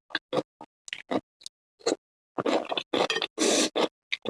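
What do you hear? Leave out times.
Close-miked chewing of a sandwich pickle: an irregular run of short chewing clicks.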